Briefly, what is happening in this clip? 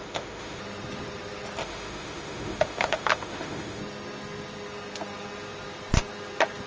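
Plywood panels knocking against one another and the table as a box is stood up and fitted together.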